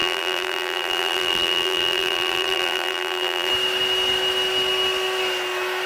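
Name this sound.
electric motor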